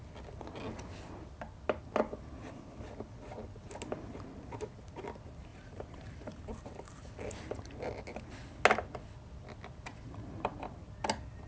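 Hand screwdriver tightening the screws of a motorcycle air-filter cover plate: faint scattered clicks and scrapes of the blade in the screw heads, with a sharper click about nine seconds in and a few more near the end.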